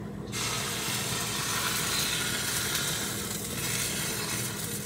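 Crepe batter sizzling as it is poured into a hot pan; the sizzle starts about half a second in and holds steady.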